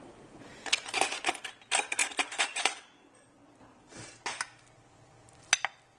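Metal cutlery clattering and clinking in a wooden kitchen drawer organiser as a utensil is picked out, in two busy bursts about one and two seconds in, then a few lighter clatters and one sharp clink near the end.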